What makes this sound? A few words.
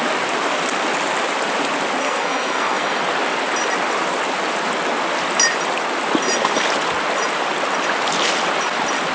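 river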